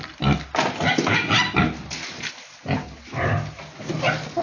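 Domestic pigs grunting in a run of short calls, two or three a second.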